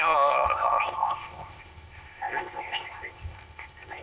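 Speech only: a voice finishing a Tagalog greeting ("...sa inyo"), then a few faint words and a low quiet stretch.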